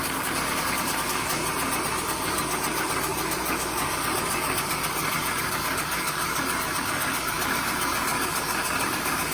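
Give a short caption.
Duplicating lathe running steadily: the motor hums while the rotating cutter head cuts a spinning wooden baseball bat blank, a continuous rush of wood being shaved away.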